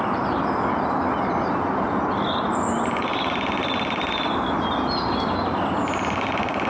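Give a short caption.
Small birds chirping and calling in scattered short high notes over a steady background hum.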